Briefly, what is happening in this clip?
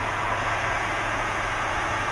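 Steady drone of a light aircraft's engine and propeller heard inside the cockpit in flight: a constant low hum under a broad rushing noise.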